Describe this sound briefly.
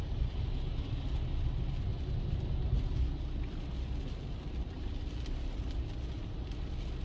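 Car driving, heard from a dashcam inside it: a steady low rumble of road and engine noise.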